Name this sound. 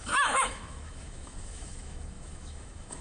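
dog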